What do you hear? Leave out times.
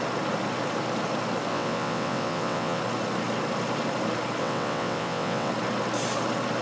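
Nissan 2.5-litre four-cylinder engine (QR25DE) idling steadily.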